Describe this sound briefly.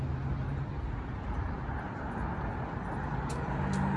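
Street traffic: cars driving past on a city road with a steady rush of tyre and road noise.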